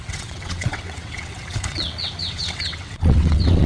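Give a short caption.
A bird chirping in quick runs of short falling notes over a steady low hum.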